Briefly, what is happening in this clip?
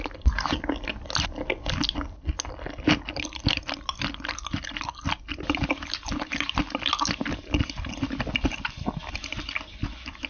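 Close-miked chewing of raw beef spinal cord: wet, squishy mouth sounds with many small clicks, from meat soft like pudding and chewy like jelly.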